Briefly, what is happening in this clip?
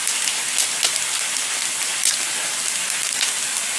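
Wood campfire of split logs burning: a steady hiss with frequent sharp, irregular crackles and pops, a few of them markedly louder.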